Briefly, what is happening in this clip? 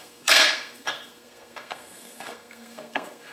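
Land Rover Defender rear door lock and latch clacking as they are worked by hand with the key: a series of sharp, irregular clacks, three of them louder. The lock is sticking and works only now and then.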